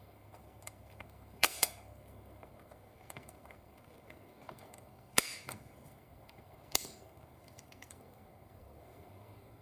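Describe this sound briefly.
Plastic casing clips of a Canon PowerShot G12 compact camera clicking and snapping as the rear casing is pried with a plastic pry tool. A few light clicks come first.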